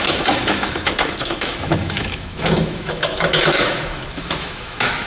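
A key rattling and clicking in a metal door lock as it is turned to unlock the door. There is a run of quick metallic clicks, a short pause, a second cluster, and a single click near the end.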